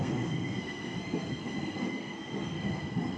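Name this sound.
metro train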